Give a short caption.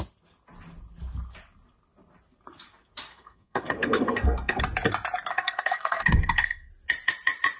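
A hot drink being made in a glass mug.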